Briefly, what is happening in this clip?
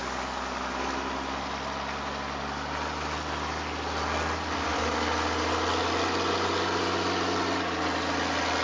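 Diesel engine of a 6x6 Mercedes-Benz off-road trial truck working under load, its pitch rising and falling as the driver works the throttle crawling through mud and up a rocky slope.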